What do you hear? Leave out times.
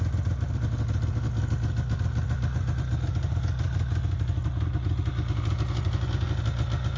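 2011 Arctic Cat Sno Pro 600 snowmobile's two-stroke twin idling steadily.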